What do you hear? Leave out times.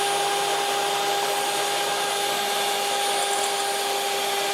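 Electric hand mixer running at a steady speed, a constant motor whine, its beaters whisking eggs and sugar in a glass bowl.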